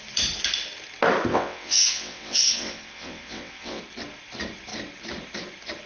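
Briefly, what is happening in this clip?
Ratchet wrench backing a jammed, badly threaded shaft coupling off an alternator shaft.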